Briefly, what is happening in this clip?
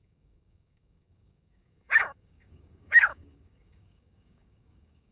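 Grey francolin calling: short, loud calls, one on its own.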